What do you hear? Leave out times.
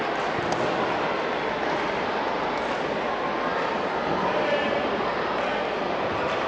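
Badminton rally.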